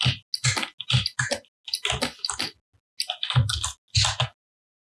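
Irregular light clicking and tapping of a computer keyboard and input devices, a quick uneven string of short clicks, some with a soft low knock.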